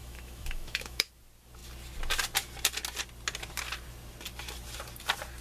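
Paper envelopes and a plastic craft mat being handled and moved: a run of small clicks, crinkles and rustles, loudest about two seconds in, over a low steady hum.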